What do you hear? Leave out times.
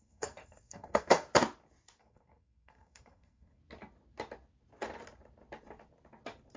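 Irregular clicks, knocks and rattles of hard plastic vacuum parts being handled and fitted: the height-adjuster wheel assembly of a Dirt Devil Dynamite Plus upright vacuum being worked back into place by hand.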